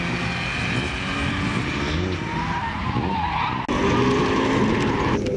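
A car engine revving hard, with tyre squeal, as a car is driven fast through autoslalom turns. About four seconds in, the sound cuts suddenly to an engine running at a steadier note.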